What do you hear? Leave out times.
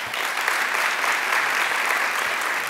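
Audience applauding.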